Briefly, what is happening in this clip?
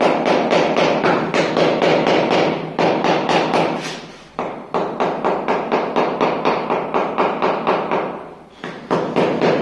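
A hammer tapping rapidly on a granite strip to bed it level into wet mortar.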